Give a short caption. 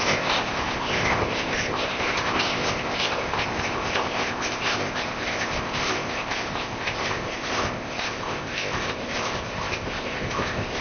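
Narrow-gauge steam locomotive and its train of clay wagons running along the track, with wheels clicking over the rail joints and the wagons rattling.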